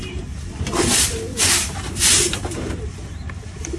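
Long-handled scraper rasping across a wooden loft floor in three strokes, scraping up pigeon droppings, while domestic pigeons coo.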